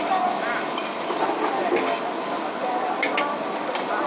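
Char kuey teow, flat rice noodles with bean sprouts, frying with a steady sizzle in a large wok over a gas burner, stirred with a spatula. A few sharp metal clanks of the cooking tools come about two seconds and a little over three seconds in.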